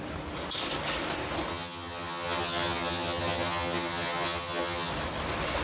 koeln, rain in cullis - koeln, hail on roof-light
hail during a thunderstorm.
recorded june 22nd, 2008.
project: "hasenbrot - a private sound diary"
Cologne, Germany